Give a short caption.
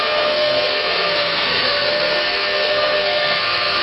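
Electric RC scale Bell UH-1 Huey helicopter hovering, a steady high whine of its electric motor and drive gears over the rotor's rush.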